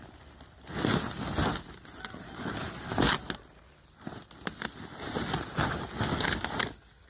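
Woven plastic sack full of stones rustling and crinkling as it is handled and pulled up, with one sharp knock about three seconds in.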